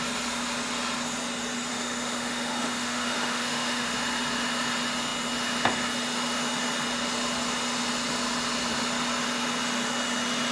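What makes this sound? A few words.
heat gun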